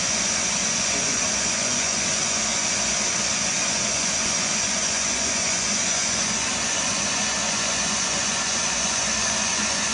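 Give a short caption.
A steady, loud hiss with a constant high-pitched whine in it.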